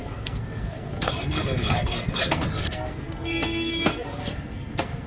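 Heavy fish-cutting knife worked over a large fish on a wooden block: a run of rasping scraping strokes, scattered sharp knocks, and a hard chop of the blade into the block about four seconds in.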